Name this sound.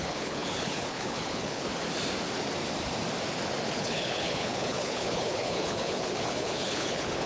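river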